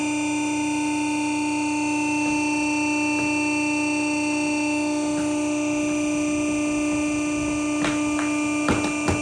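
C&M down-packing cardboard baler running, its three-phase motor and hydraulic pump giving a steady hum and whine as the platen presses down on a load of cardboard. From about seven and a half seconds in, sharp cracks and creaks of cardboard being crushed come through, and near the end a run of regular ticks, several a second.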